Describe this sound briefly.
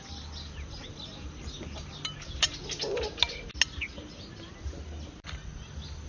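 Open-air countryside ambience: a low rumble of wind on the microphone under many faint bird chirps and calls.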